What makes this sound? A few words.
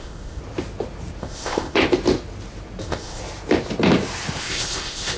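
household movement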